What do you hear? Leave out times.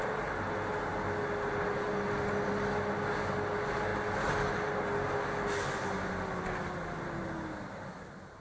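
Mercedes-Benz O500M city bus's diesel engine running under way, with a steady whine over the engine noise.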